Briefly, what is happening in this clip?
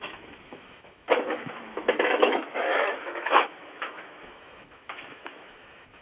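Handling noise on a video-call microphone.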